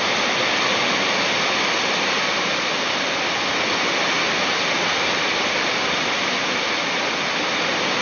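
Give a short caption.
Heavy rain pouring steadily, a dense, even hiss that holds unchanged throughout.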